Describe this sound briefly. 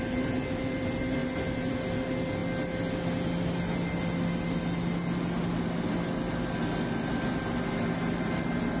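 Fendt 5255 L combine harvester running close by while threshing alfalfa: a loud, steady drone of engine and threshing machinery with a constant hum and whine.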